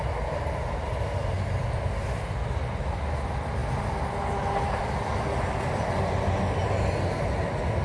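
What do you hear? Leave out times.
Container wagons of a long freight train rolling past: a steady rumble of steel wheels on rail.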